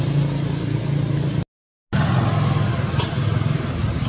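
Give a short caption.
Steady low rumble of motor traffic, with short high bird chirps repeating throughout.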